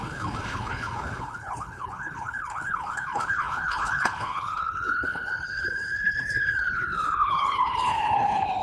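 Emergency vehicle siren: a fast yelp, about three up-and-down sweeps a second, switches about four seconds in to a slow wail that rises, falls, and starts rising again near the end. A few sharp clicks sound underneath.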